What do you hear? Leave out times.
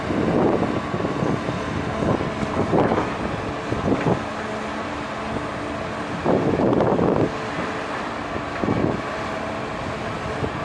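Caterpillar 320D hydraulic excavator's diesel engine running steadily under its hydraulic load as the boom and bucket dig and swing.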